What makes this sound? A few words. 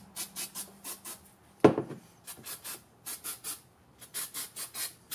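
scraping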